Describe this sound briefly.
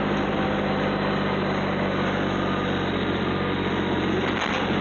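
Diesel engine running steadily at a constant speed, a continuous drone.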